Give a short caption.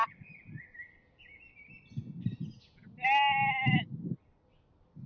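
Lamb bleating.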